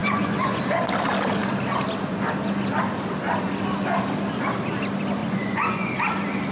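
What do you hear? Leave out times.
Ducklings peeping: faint, short high-pitched peeps scattered throughout.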